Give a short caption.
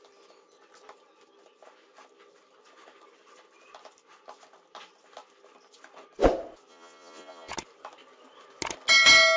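Hands kneading spiced minced chicken in a stainless steel bowl, with faint soft squishes and clicks.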